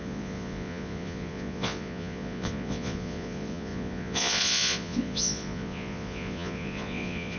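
A small metal object clinks down onto the hard worktop about four and a half seconds in, ringing briefly like a dropped coin. A few faint clicks of handling come before it.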